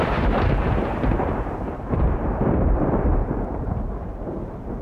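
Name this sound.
thunder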